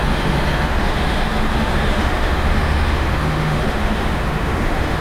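Steady low rumble with a hiss over it, with no distinct event standing out.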